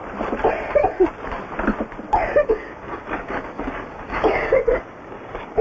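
A person's wordless vocal sounds: several short bursts of grunts and brief sounds that slide up and down in pitch, with no words.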